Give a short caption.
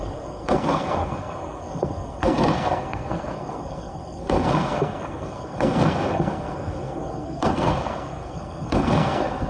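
Aerial fireworks shells bursting one after another.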